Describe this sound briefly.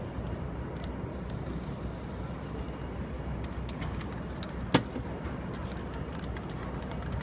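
Steady city street traffic noise.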